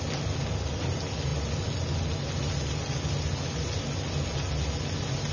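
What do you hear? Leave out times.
Sliced cabbage and onion frying in oil in a stainless steel kadai: a steady sizzle.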